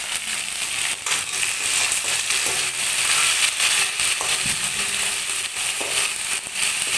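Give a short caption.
Chopped onions and tomatoes sizzling in hot oil in a metal wok (kadai), with a spatula stirring and scraping against the pan in short, irregular strokes.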